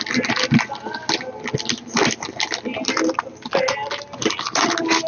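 Irregular light clicks and taps of trading cards and plastic card sleeves being handled.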